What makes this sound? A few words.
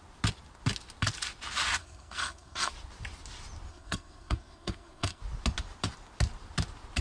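hatchet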